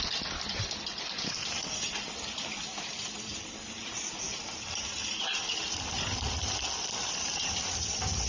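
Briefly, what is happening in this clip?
Water spray hissing steadily as it showers blue-and-gold macaws during a bath.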